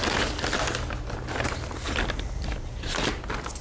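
Clear plastic bag crinkling and rustling in a few short bursts as wires are pulled out of it by hand.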